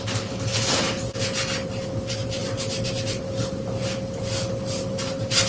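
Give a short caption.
Paintbrush scraping thick paint across canvas in repeated short, scratchy strokes. A faint steady hum lies under it.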